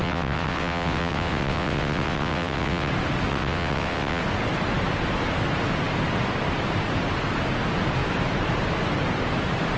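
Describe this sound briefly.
Whitewater rapids rushing loudly and steadily, an even noise of churning river water without a break.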